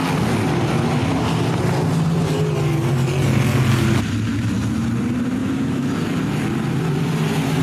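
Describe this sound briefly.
Dirt-track race car engines running at speed on the track, their pitch rising and falling as the cars go around.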